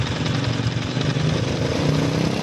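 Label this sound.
motorcycle engine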